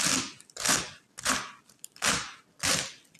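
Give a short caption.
Knife chopping crisp lettuce on a cutting board.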